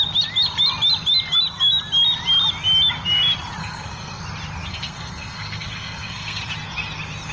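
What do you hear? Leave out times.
Early-morning chorus of several wild bird species.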